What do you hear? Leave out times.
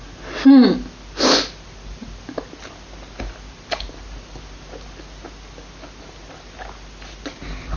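A short voiced sound falling steeply in pitch.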